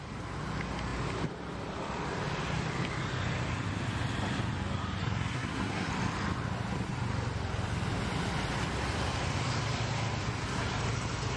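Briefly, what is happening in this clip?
Steady stream of motor scooters, vans and cars passing close by, with engine hum and tyre noise running together into continuous traffic noise.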